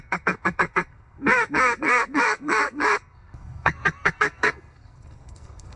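Mallard duck call blown close by: a quick run of short quacks, then five longer, drawn-out quacks, then another short run of quacks about four seconds in.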